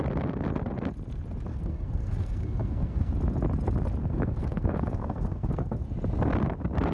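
Loud wind buffeting the microphone over a steady low rumble, gusting unevenly.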